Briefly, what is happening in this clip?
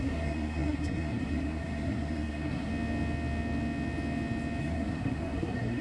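Steady cabin noise of a Boeing 737-800 climbing out after take-off: the rush of its CFM56 jet engines and airflow.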